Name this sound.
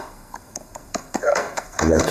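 handling noise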